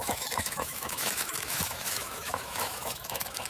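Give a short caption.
A dog rooting in loose garden soil among leafy plants.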